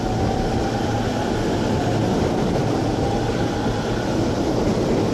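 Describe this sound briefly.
JR E233- and E231-series electric commuter trains moving along the platform: a steady rumble of wheels on rails.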